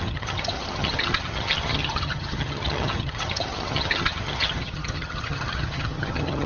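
Hot oil sizzling and crackling in a wok as a crab omelet deep-fries over a charcoal fire, with a steady low rumble from the fire underneath.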